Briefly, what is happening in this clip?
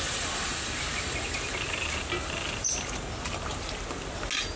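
Pot of soup with water spinach steaming on the stove with a faint steady hiss, while a metal ladle stirs it and gives a few light clinks against the aluminium pot.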